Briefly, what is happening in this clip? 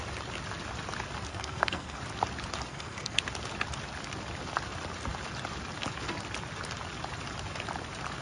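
Steady rain falling on fallen leaves and grass, an even hiss dotted with frequent sharp ticks of single drops landing close by. A faint low rumble sits underneath and swells now and then.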